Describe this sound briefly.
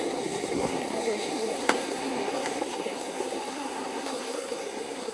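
Steady rushing wind noise on the microphone in strong gusty wind, with a few faint ticks.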